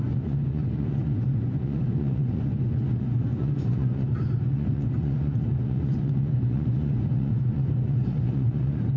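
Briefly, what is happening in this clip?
Cabin noise of an Airbus A350-1000 climbing after takeoff: a steady low drone of its Rolls-Royce Trent XWB engines and the airflow, heard from a window seat over the wing.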